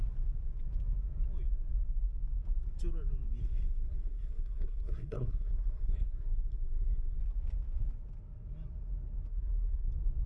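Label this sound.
car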